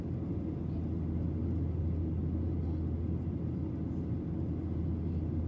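Steady low cabin noise of a Boeing 737-800 in climb, heard inside the cabin over the right wing: the drone of its two CFM56-7B engines mixed with airflow rush, unchanging throughout.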